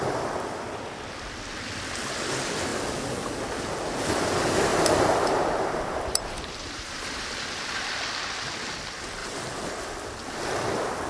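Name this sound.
ocean waves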